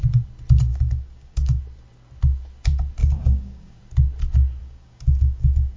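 Typing on a computer keyboard: keystrokes in irregular clusters, each with a heavy low thump under the click.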